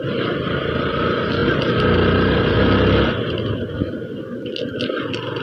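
Motorcycle riding at low steady speed, about 30–35 km/h: engine and wind/road noise heard from the rider's camera, louder for about a second near the middle.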